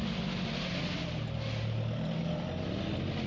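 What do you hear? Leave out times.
Toyota Hilux N70 pickup's engine working under load at low speed, its revs rising and falling as the truck crawls through deep dirt ruts.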